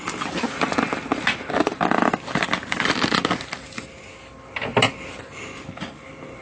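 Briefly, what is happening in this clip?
Packing tape on a cardboard box being cut with scissors and torn away: irregular crinkling, rustling and tearing of tape and cardboard, broken by short pauses, with a few sharp knocks.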